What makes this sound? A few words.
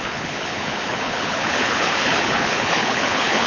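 rain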